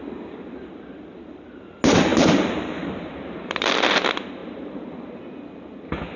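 Aerial fireworks going off: two loud bangs about a third of a second apart about one and a half seconds in, a half-second burst of rapid crackling around four seconds, and two lighter pops later on.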